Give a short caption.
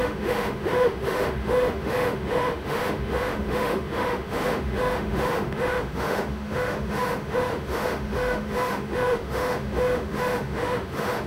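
Custom-built VzBoT 3D printer printing at 1000 mm/s.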